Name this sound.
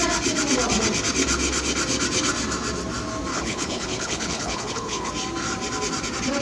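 charcoal stick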